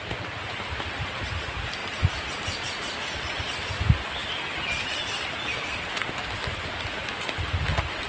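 Forest ambience: a steady hiss, with a bird calling faintly about halfway through and a few soft thumps from footsteps on the dirt path, more of them near the end.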